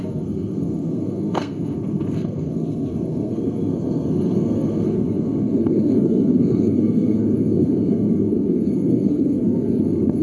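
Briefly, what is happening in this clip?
Gas burner firing into a home-built barrel furnace to melt a crucible of brass scrap: a steady loud rumble, with sharp ticks now and then.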